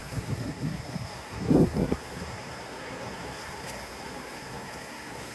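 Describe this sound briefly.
Roadside street ambience with passing traffic.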